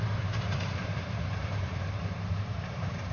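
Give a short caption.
Passing passenger train.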